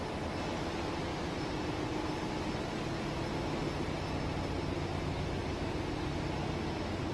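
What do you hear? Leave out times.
Ship's engine-room machinery running: a loud, steady din with a low hum beneath it that does not change.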